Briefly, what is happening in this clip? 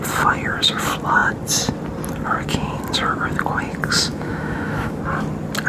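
A person whispering quietly, with small sharp clicks between the phrases.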